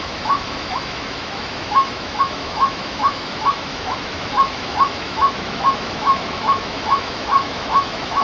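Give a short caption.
White-breasted waterhen calling.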